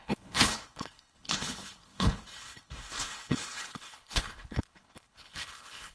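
Plastic shrink-wrap crinkling and tearing in a string of short, irregular rustles as it is pulled off a cardboard board-game box, with a sharp click about four seconds in.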